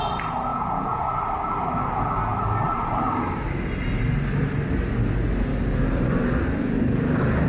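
Road traffic on a busy city street: a steady low rumble of passing vehicles, with a hiss that stops about three and a half seconds in, and a vehicle growing louder near the end.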